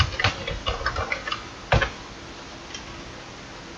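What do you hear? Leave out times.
Computer keyboard typing.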